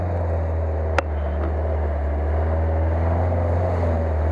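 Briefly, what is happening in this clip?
Off-road 4x4's engine running under load as it drives through deep mud, growing steadily louder as it comes closer.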